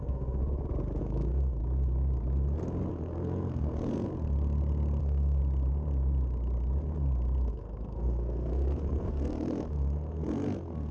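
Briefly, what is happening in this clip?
Single-cylinder four-stroke engine of a KTM 500 dirt bike running on the move, heard from on board. Its revs rise and fall several times as the rider rolls the throttle on and off, over the gravel road.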